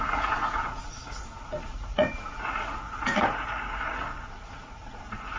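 A wooden spoon stirring cranberries in a stainless steel saucepan, knocking against the pan a few times, loudest about two and three seconds in. Under it runs a faint steady sizzle from the cranberries heating in the pan.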